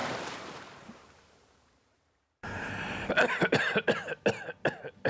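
Surf washing up on a beach, fading away over about two seconds. After a short silence, a man coughs and clears his throat in a string of short, rapid bursts.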